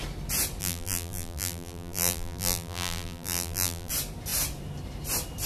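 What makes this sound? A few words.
spray paint can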